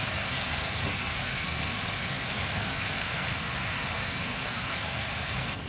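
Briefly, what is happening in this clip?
A kitchen knife cutting burdock root on a cutting board: about eight sharp, irregularly spaced chops.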